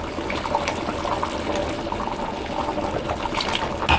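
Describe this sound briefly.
Chicken curry bubbling as it simmers in a metal pot, with a wooden ladle stirring and now and then knocking against the pot.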